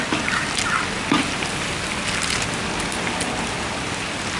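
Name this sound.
stirring spoon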